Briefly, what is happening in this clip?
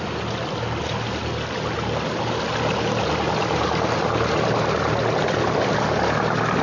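Inboard engine of a motor cruiser running slowly as it comes under a low bridge.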